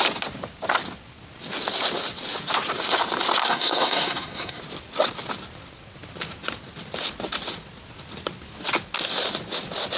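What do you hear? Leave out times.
A sheet of paper being handled and folded by hand.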